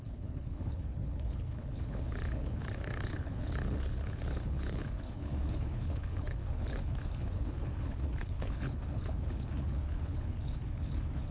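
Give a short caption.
Wind rumble on the microphone and the rattle of a bicycle being ridden, with many small clicks and knocks.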